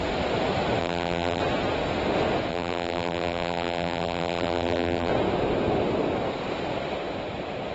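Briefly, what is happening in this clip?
Steady rushing noise of an ultralight tow trike's engine and spinning propeller, blurred with wind on the microphone.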